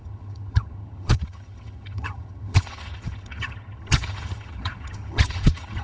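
A whip being cracked again and again: about nine sharp cracks at uneven spacing, some faint and some much louder, the loudest about a second in and near the end.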